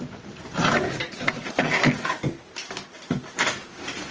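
Irregular knocks, scrapes and rustles from an item being shifted and handled in a cramped yacht compartment, with short non-speech vocal sounds such as breaths or grunts.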